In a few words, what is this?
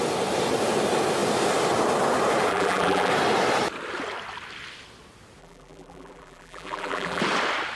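ocean waves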